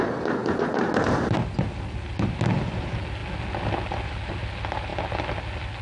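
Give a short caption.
Fireworks display.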